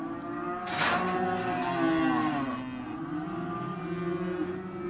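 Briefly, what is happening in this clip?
Many cattle mooing at once, their calls overlapping.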